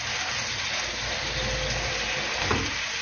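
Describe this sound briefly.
Chicken breast rolls frying in oil with garlic and grated onion in a nonstick frying pan, a steady sizzle, with a few knocks of the silicone tongs against the pan as the rolls are turned.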